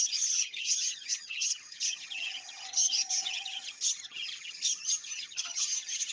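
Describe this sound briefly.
Budgerigars chirping and chattering continuously in a dense run of quick high notes, with a lower wavering note coming and going.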